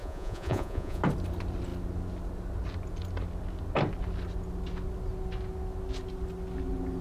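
Car door and bag being handled: three sharp clunks, about a half, one and three and a half seconds in, over a steady low hum.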